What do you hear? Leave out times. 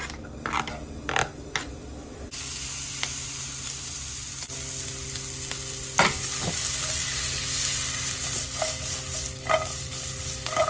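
Chopped red onion scraped with a knife off a cutting board into a nonstick frying pan, with soft scraping and clatter.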